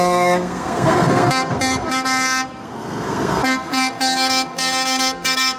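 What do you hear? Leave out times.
Lorry air horns blowing long blasts, several at once at different pitches, as a line of trucks drives past, with truck engines beneath.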